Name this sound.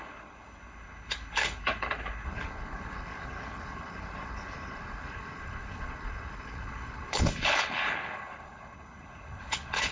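rifle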